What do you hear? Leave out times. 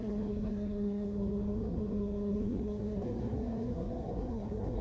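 Racing motorcycle engine running hard at track speed.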